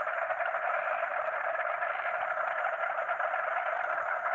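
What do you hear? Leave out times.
A dense chorus of frogs calling continuously, overlapping into a steady wall of sound, with a faint high steady trill of crickets behind it.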